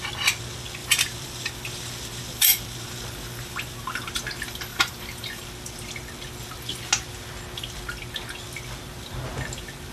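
Dripping and light splashing of degreaser solution as small metal engine parts from a Honda D16 engine are lifted and turned in a bucket, with a few light metal clicks, the sharpest about two seconds in.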